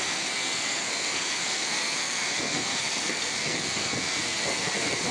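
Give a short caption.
Loud, steady rushing of the Parvati River's white-water rapids.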